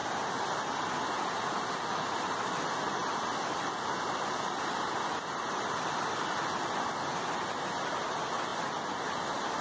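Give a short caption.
Waterfall cascading over rock slabs.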